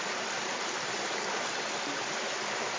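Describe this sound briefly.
Shallow rocky stream running over stones, a steady rush of water.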